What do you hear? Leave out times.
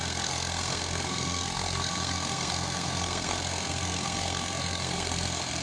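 Tractor engine running steadily under load, belt-driving a wheat thresher: an even low beat from the engine with a steady high whine over the whirr of the machinery.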